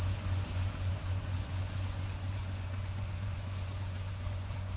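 Railway rotary snowplough running as it throws snow: a steady low mechanical drone that throbs about three times a second in the first couple of seconds, then evens out.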